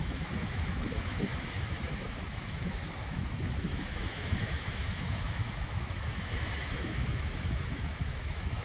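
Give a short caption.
Small waves lapping and washing up a sandy beach in a steady wash with gentle swells, over a low rumble of wind on the microphone.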